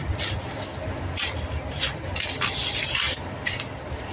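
Dry breading rustling and grating under fingers, with crumbs scraping against a stainless steel bowl as a piece of chicken is pressed and turned in them: irregular short scratchy rustles, one sharper about one and a half seconds in and a quick run of them a little past halfway.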